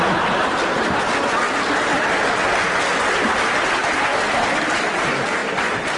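Audience applauding steadily, fading near the end.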